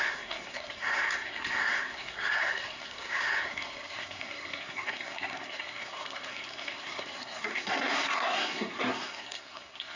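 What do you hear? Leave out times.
Liver and tinda curry simmering in a large aluminium pot, making a steady bubbling hiss as it cooks down in its ghee.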